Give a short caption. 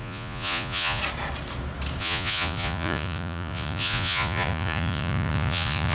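Kitchen knife chopping pandan leaves on a plastic cutting board, in short runs of quick crisp strokes with pauses between them.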